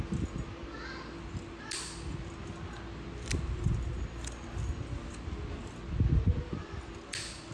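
Nail nippers snipping through a thick, crumbling toenail: sharp crisp clicks, the two loudest about one and a half seconds in and near the end, with a few smaller snaps between and low rubbing from gloved hands holding the toe.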